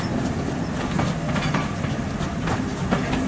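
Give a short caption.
A train running along the rails.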